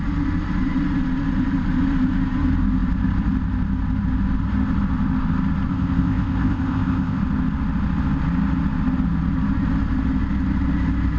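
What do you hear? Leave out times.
SeaRey light-sport amphibian's engine and pusher propeller running steadily in flight, mixed with the rush of wind over a camera mounted on the wing strut.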